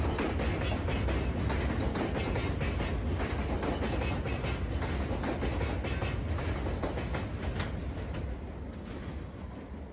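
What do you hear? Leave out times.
New York City subway train pulling out of an elevated station. Its motors give a whine that rises a little as it gets going.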